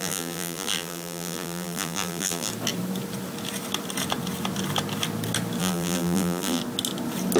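Small cross-head screwdriver working screws out of a plastic keypad housing: faint, irregular clicks and scratches of the metal tip on the screw heads and plastic.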